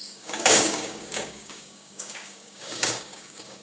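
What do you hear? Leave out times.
A Beko dishwasher's door clicking open.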